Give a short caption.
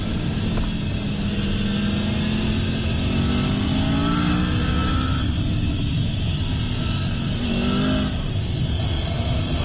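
Sport motorcycle engine heard from onboard, its pitch climbing under throttle and falling back again and again through a run of curves, over steady wind rush on the microphone.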